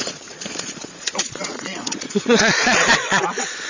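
Men's voices laughing and talking, loudest past the middle, with a few sharp knocks.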